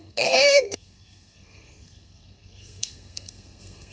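A high-pitched wordless voice, warbling briefly up and down near the start, then low room quiet with a few faint clicks about three seconds in.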